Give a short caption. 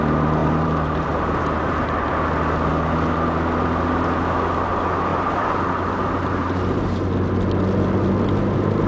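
In-cabin sound of a Mk3 VW Golf GTI 16v on the move.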